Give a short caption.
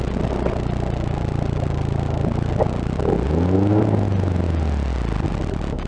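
4x4 engine running at a low-speed crawl with a steady low drone.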